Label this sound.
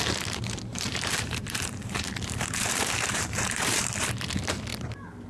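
plastic bag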